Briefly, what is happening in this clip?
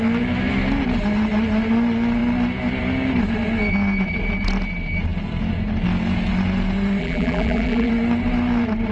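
Peugeot 208 R2 rally car's 1.6-litre four-cylinder engine heard from inside the cabin at full stage pace.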